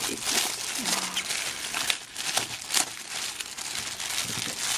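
Clear plastic wrapper crinkling and crackling as hands pull it off a stack of mini memo pads, a dense run of irregular crackles.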